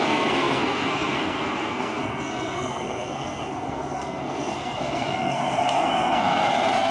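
Steady road traffic noise as a city bus approaches and passes close by near the end, its engine and tyre noise growing louder as it comes alongside.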